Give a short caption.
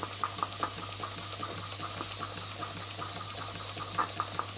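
Jensen 20G toy steam engine ticking over slowly: a steady steam hiss with a steady low hum under it and light, irregular clicks from the engine.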